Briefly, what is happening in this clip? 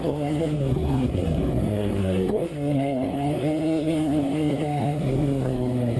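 KTM 125 SX two-stroke motocross engine running hard, its pitch climbing and dropping again and again as the throttle is opened and closed.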